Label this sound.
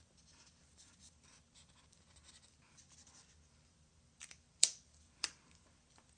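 marker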